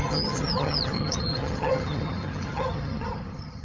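Morning outdoor ambience: small birds chirping in quick descending whistled notes, with a dog barking in the distance about six times, over a low steady background rumble. The ambience fades out at the end.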